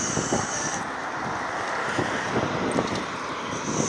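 Wind buffeting the phone's microphone in irregular gusts over a steady rushing background.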